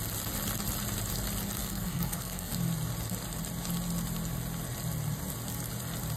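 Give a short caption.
Red curry paste frying in oil in a pan, sizzling steadily as it is stirred.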